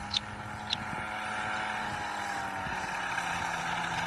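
Radio-controlled model airplane's engine running steadily at low throttle after touchdown, with a slight rise and fall in pitch.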